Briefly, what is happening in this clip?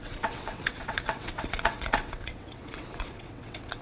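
Small brush scrubbing a soapy four-piston motorcycle brake caliper: quick rasping strokes in spells, with a couple of light knocks on the metal.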